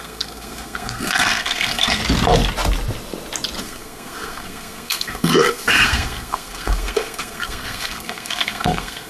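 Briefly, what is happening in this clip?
A man eating and drinking during a speed-eating challenge: irregular chewing and gulping from a soft-drink cup, with scattered light knocks and clicks of items handled on the table.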